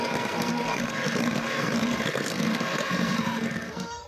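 Electric hand mixer running, its wire beaters whipping mashed avocado in a glass bowl. The motor's whine steps up slightly about a second in and drops near the end.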